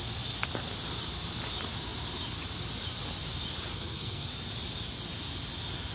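Steady high-pitched chorus of insects trilling, with a couple of faint clicks in the first two seconds.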